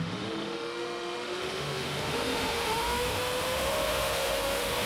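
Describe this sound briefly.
Multi-engine modified pulling tractor with open exhausts revving up as it leaves the line.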